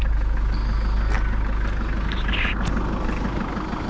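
Diesel engine of a farm vehicle idling steadily, just after its leaking fuel hose was refitted with a hose clamp, with a couple of light clicks.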